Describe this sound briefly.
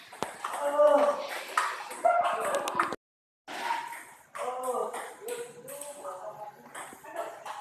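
Table tennis balls clicking off paddles and tables, with several games being played at once, over background chatter from the players.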